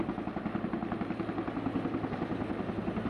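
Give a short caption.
Bell 212 helicopter hovering low, its two-bladed main rotor beating in a fast, even pulse over the steady turbine whine.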